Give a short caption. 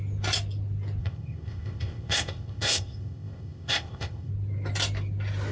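Metal tools clinking and knocking against brass compression fittings on copper pipe as a fitting is tightened up.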